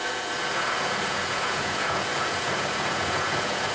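Bridgeport milling machine running in high gear at about 1100 rpm, its three-phase motor fed from a VFD, while the bit plunge-cuts into a metal block. It makes a steady running sound with several held tones over a rough cutting noise, at a spindle speed the machinist judges a little on the fast side for the cut.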